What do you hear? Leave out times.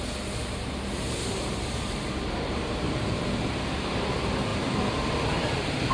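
Steady hiss and hum of a network-cable triple twist machine running.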